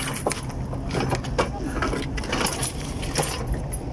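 Irregular light clicking and rattling of small hard objects being jostled, over a low steady hum.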